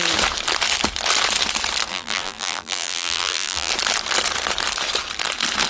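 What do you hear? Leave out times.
Small clear plastic bags of diamond painting drills crinkling and rustling as a stack of them is handled and shuffled by hand, in a continuous irregular crackle.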